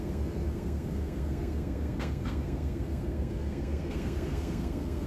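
A boat's engine running with a steady low rumble, heard from on board. Two short sharp sounds come a little over one and a half seconds in, and a rushing hiss joins about three and a half seconds in.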